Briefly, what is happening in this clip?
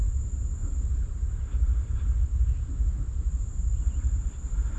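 An insect making a steady, unbroken high-pitched drone over a low rumble, with a few faint brief rustles.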